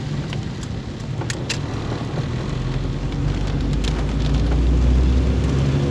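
Inside a car driving in heavy rain: a low engine and road hum that grows louder about two and a half seconds in, with scattered sharp ticks of raindrops striking the roof and windscreen.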